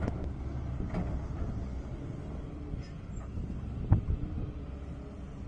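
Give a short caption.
Caterpillar 320D2 hydraulic excavator working, its diesel engine running with a steady low drone.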